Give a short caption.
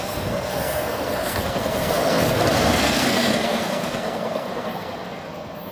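Intermodal freight train running at about 59 mph, its last cars rushing past with wheels clattering on the rails.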